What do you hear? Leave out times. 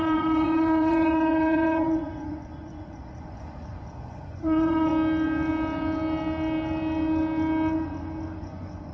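Express train's locomotive horn sounding on approach: three short blasts.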